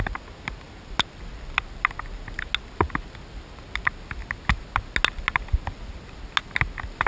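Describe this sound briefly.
Raindrops striking a camera's waterproof housing.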